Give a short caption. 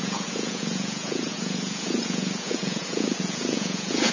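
Mother cat purring steadily and low while her newborn kittens nurse.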